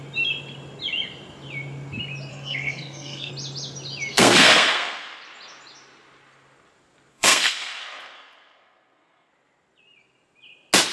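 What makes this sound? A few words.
suppressed rifle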